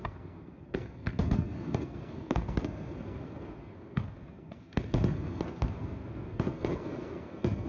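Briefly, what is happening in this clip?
Aerial fireworks display: a dense, irregular run of sharp bangs from bursting shells, one after another with hardly a pause.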